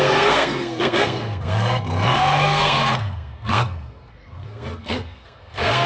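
Monster truck engine revving hard in repeated bursts, its pitch climbing and falling with each rev. It eases off to short blips about two-thirds of the way through, then revs up loudly again near the end.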